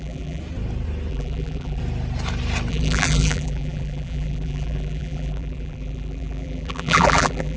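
Car engine running steadily at low speed as a tyre rolls over objects, with two loud crushing bursts as things are squashed under the tyre, one about three seconds in and a sharper one about seven seconds in.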